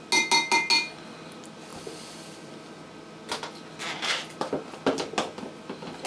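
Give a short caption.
Glassware clinking and knocking at a kitchen sink as a glass bowl of water and a small feeding bottle are handled.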